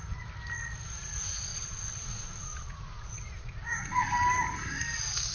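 A rooster crowing once, a call of about a second starting some four seconds in, over a steady low rumble; two faint short snaps follow near the end.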